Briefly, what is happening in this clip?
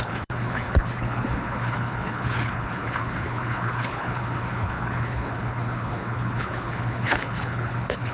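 Scattered small clicks and knocks of food preparation: a knife cutting sausage against a metal boil basket and pot, and garlic cloves handled on a wooden table. A steady low hum runs underneath.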